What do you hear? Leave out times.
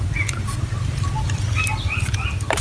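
Plastic bag crinkling and rustling in short bursts as hands pull a wasabi tube out of it, with faint bird chirps in the background.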